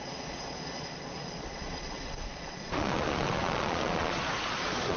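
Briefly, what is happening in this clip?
Jet engine noise on an aircraft carrier flight deck: an F/A-18 fighter's engines at full power for a catapult launch, a loud, steady rushing noise.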